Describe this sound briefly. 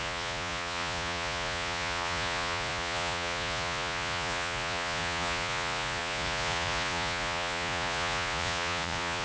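Shallow sea water washing and lapping at the shore, a steady hiss of moving water, with a steady low hum underneath.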